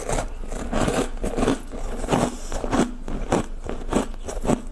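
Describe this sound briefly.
Shaved ice being bitten and chewed close to the microphone.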